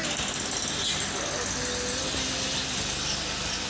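Steady, even background noise with faint voices in the distance.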